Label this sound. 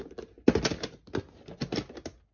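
VCR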